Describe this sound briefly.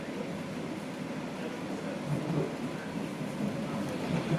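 Inside a Toronto Rocket subway car on TTC Line 1 running at speed: steady noise of the wheels on the rails and the running gear, even in level throughout.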